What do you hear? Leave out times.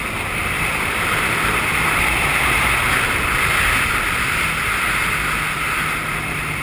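Jet ski engine running at speed, its note shifting a little up and down with the throttle, over the steady rush of water and wind on the microphone.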